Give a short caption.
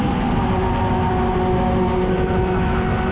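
Yamaha FZ6 S2's inline-four engine running steadily at highway speed, with wind rushing over the microphone; its pitch climbs slowly as the bike accelerates.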